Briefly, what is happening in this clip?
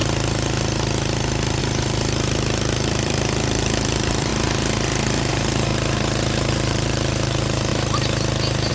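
Mini train's engine running steadily, heard from aboard as a constant low drone with no change in pace.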